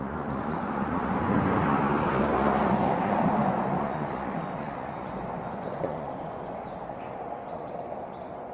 The Poplars High Street Elmfield Road
Under the eaves
the tit goes into its nest
traffic’s passing press
Electric gates and entry systems
from behind a wall
the smell of death
A runner
irritated at the van
parked across the pavement
18 March 2021, 09:24